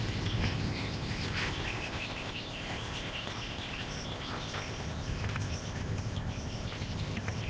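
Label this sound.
outdoor ambience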